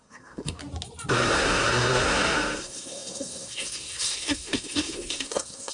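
Dry sand pouring from a plastic scoop into a plastic bowl: a steady rushing hiss for about a second and a half. Light clicks and rattles of grains and plastic being handled follow.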